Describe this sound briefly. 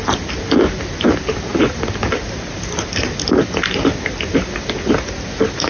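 Close-miked chewing of a mouthful of edible chalk coated in chalk paste.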